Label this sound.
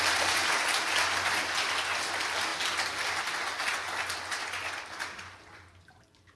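applause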